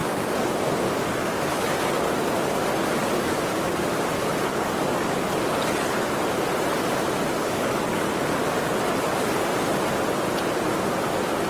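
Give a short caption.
Mountain river running: a steady, loud rush of fast water.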